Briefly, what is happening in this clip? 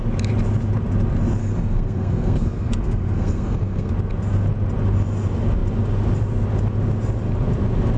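Car engine and tyre noise on asphalt, heard from inside the car while driving.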